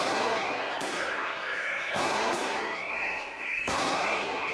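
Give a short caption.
Firecrackers going off in a long barrage of loud bangs, with car alarms wailing and warbling underneath.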